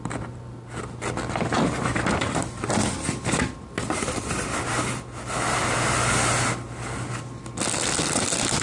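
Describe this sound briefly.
Plastic model kit handling.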